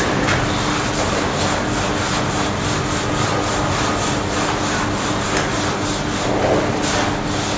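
Felt whiteboard eraser rubbing across a whiteboard in quick back-and-forth strokes, about three a second, wiping off marker writing.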